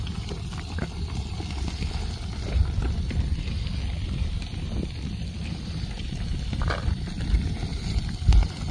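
Wood campfire burning in a metal fire ring, with scattered small crackles and pops over a low steady rumble.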